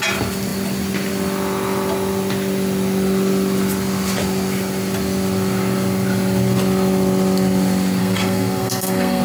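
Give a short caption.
Light clicks and taps as small parts are handled at the flue collar on top of a steel oven box, over a steady low hum.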